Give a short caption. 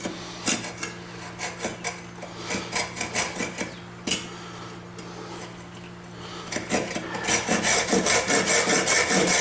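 Hand saw cutting through the old wooden axe handle where it meets the head.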